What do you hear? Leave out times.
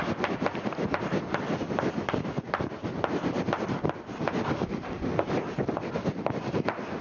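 Chalk writing on a blackboard: a dense run of short scratching and tapping strokes as a sentence is written out.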